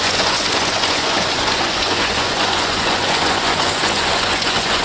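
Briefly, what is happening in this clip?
Steady rain falling, an even hiss that holds at the same level throughout with no breaks.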